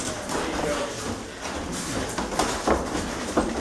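Several sharp thuds of boxing gloves landing during sparring, over a murmur of onlookers' voices.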